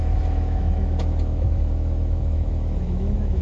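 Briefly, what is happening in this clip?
A car's engine running steadily with a low hum as the car moves about a driveway.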